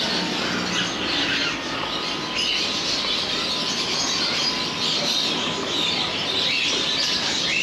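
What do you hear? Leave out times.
Small caged birds chirping.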